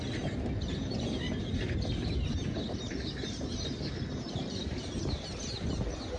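Loaded narrow-gauge sugarcane bins rolling slowly past, with a steady rumble and knocking of wheels and couplings and one louder clank about two seconds in. Birds chirp over the top.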